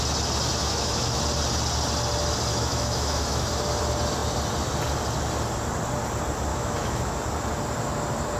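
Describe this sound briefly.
Steady high-pitched chorus of insects such as crickets, over a low rumble.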